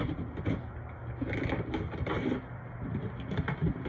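Irregular light taps and scuffs from footsteps on a paved patio and a phone being handled while walking.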